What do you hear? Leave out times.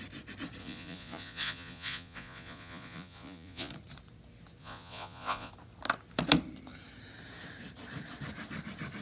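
Oil pastel stick rubbing and scratching across paper in faint strokes, with a few sharp clicks scattered through.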